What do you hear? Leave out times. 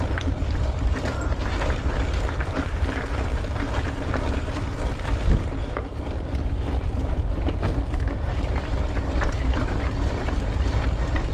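Wind buffeting the microphone during a bicycle ride, a steady low rumble over road and tyre noise with a faint steady hum.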